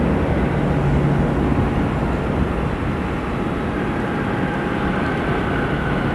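Jet aircraft engines running: a steady rumble with a faint high whine that slowly falls in pitch through the second half.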